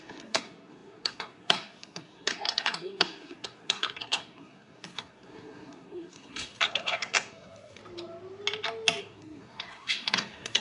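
Small metal parts clicking and clacking in quick irregular clusters as bolts and nuts are handled and fitted through a light bar bracket onto an aluminium roof-rack bar.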